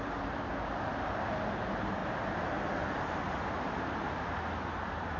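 Steady multi-lane road traffic: tyre noise and engines of cars, vans and lorries passing, with a deeper low rumble growing stronger in the second half.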